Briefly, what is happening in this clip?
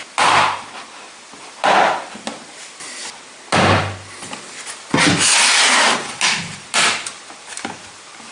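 Snap-fit clips of a Dell Inspiron 15 7501's aluminium bottom cover popping loose one after another as the panel is pried off: a series of sharp snaps.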